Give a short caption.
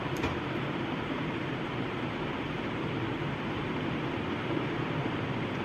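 Steady fan-like background hiss.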